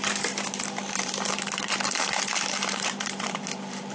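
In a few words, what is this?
plastic bag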